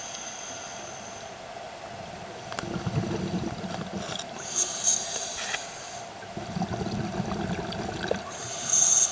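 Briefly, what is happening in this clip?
A scuba diver breathing through an open-circuit regulator underwater: a hissing inhalation through the demand valve.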